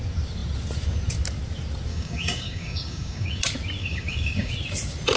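Barnett crossbow being fired at a foam block target: a single sharp click past the middle, then near the end a loud two-part burst of the shot and the bolt striking the target.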